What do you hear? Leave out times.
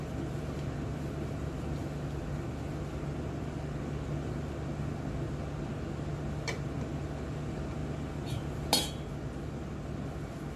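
Kitchenware clinking at a sushi counter: a light clink.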